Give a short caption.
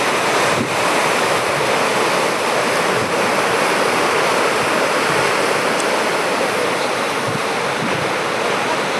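Ocean surf breaking and washing in a steady roar of waves, with wind buffeting the microphone.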